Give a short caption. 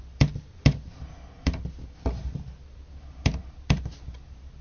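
Buttons of a handheld scientific calculator pressed one at a time, a run of irregular clicks and taps, as a value is worked out. Between the key presses a pen scratches briefly on paper.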